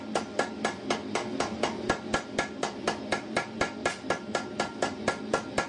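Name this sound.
hammer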